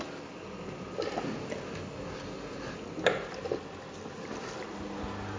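Tap water running onto hands and into a sink during hand washing, with a few soft clicks and squelches of foam soap.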